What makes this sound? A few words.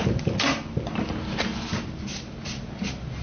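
trading cards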